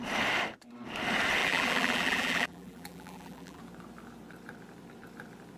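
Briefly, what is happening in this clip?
Countertop blender motor running as it purées watermelon chunks with sugar, in two loud bursts: the first spins up, a brief pause.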